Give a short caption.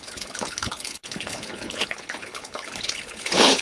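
Rustling and clicking handling noise from a body-worn action camera being moved.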